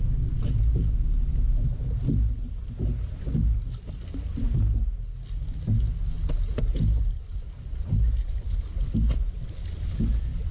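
Wind buffeting the microphone on an open boat deck: a loud low rumble that swells and drops in uneven gusts.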